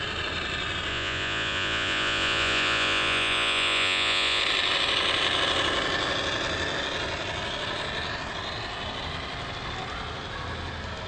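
HO scale model freight train passing close by on the layout track: a steady running rumble of wheels and locomotive that swells to its loudest about four seconds in as the train goes past, then slowly fades as the cars roll on.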